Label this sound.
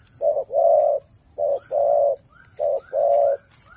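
dove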